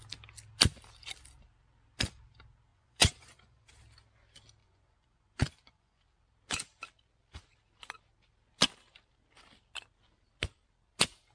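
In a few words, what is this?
clicks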